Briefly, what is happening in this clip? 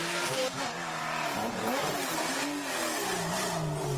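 Historic rally car engines revving hard through the gears, their pitch climbing and dropping again and again with each shift and lift. Several cars are heard in turn, the sound changing abruptly at the cuts between them.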